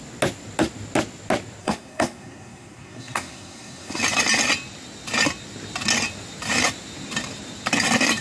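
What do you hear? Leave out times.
Hammer blows: a long, uneven series of sharp strikes.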